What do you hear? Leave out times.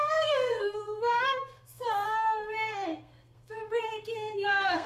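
A woman singing to herself without accompaniment, in short phrases of long, sliding notes with brief pauses between them.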